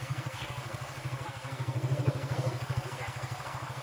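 Motorcycle engine running steadily with a low, fast, even pulsing, heard from on the moving bike.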